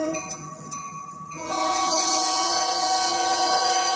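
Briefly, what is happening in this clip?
First Coast Railroad diesel locomotive's multi-chime air horn sounding for a grade crossing: three blasts, the third the longest.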